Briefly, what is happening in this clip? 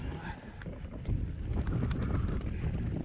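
Mountain bike ridden fast down a rough dirt trail: tyre rumble and the bike rattling and clicking over bumps, with wind buffeting the microphone.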